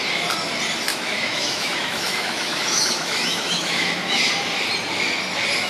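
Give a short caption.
Birds chirping and calling, many short high calls overlapping in a dense chorus over a steady outdoor background hiss.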